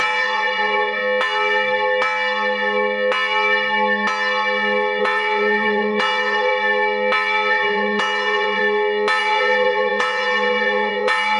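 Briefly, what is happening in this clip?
Bronze church bell swinging in full peal.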